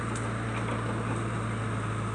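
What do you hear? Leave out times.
JCB backhoe loader's diesel engine running steadily as the backhoe arm and bucket work through brush and shrubs. Several short bursts of clattering knocks and cracks from the bucket and debris break in.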